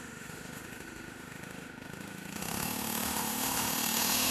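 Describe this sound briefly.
Stihl FS131 brushcutter's small 4-MIX engine, fitted with a saw blade.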